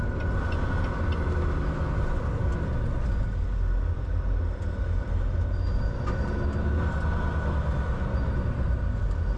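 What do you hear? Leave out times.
Volvo semi-truck heard from inside the cab while driving.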